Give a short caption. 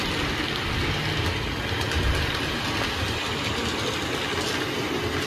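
N gauge model freight train running around the track: the small locomotive's motor whirring and the wheels rattling on the rails, with a few light clicks now and then.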